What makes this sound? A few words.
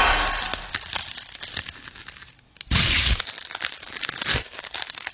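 crackling noise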